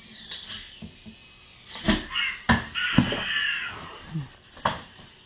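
Parrot Jumping Sumo minidrone's electric motors whining high as it sets off on a jump, then a series of sharp knocks as the little two-wheeled drone lands and tumbles on a wooden floor, with its motors whining again in the middle.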